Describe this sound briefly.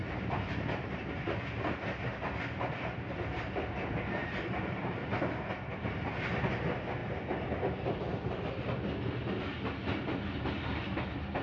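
Diesel train running along the track, heard from inside the locomotive cab: a steady engine drone with wheels clacking over the rails.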